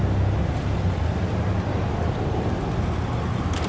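Marked police Range Rover Vogue driving past on a city street, its engine and tyres making a steady road rumble. A brief sharp high-pitched tick comes near the end.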